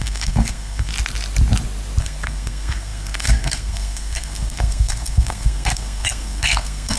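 Metal fork mashing ripe banana pieces in a glass bowl: soft squishing with irregular sharp clicks and scrapes as the tines strike the glass, the loudest about three and a half seconds in and again near the end.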